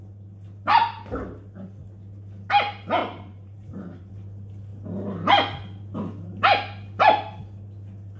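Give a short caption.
Pembroke Welsh Corgi puppy barking in short, sharp, high yaps, about a dozen spaced out, some in quick pairs.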